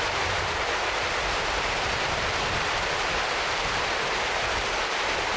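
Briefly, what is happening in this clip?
River water running steadily, with wind buffeting the microphone in uneven low gusts.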